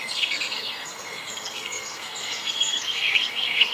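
Several songbirds chirping and singing over a steady background hiss, with a fast run of repeated notes near the end.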